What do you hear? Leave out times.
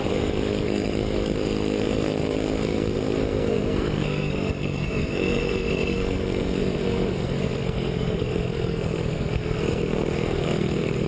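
Motorcycle engine running under way, heard from the ridden bike itself, its pitch stepping and sliding with throttle and gear changes over a steady rush of wind and road noise.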